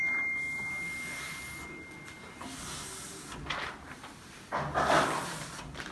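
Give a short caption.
A single ding.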